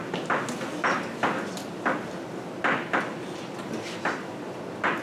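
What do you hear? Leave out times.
Chalk writing on a blackboard.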